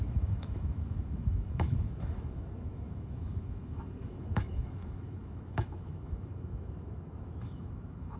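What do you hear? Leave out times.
Basketball bouncing on a hard outdoor court.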